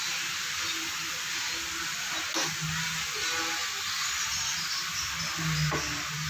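Steady hiss, with a sharp click about two and a half seconds in and a fainter click near six seconds.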